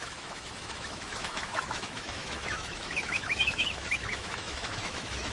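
Short, high chirping animal calls, a quick run of them about three to four seconds in, over a steady low outdoor background.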